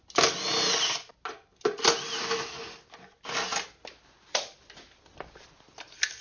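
Cordless impact driver backing out the recoil starter's mounting bolts on a Briggs & Stratton Intek single-cylinder engine, in two runs of about a second each and a shorter third. A few sharp knocks and clatters follow as the plastic recoil housing is lifted off.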